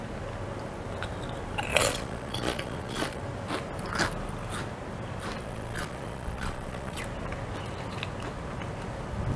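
Lay's potato chips crunching as they are bitten and chewed close to the microphone: a string of crisp crunches, loudest about two and four seconds in, thinning out after about seven seconds.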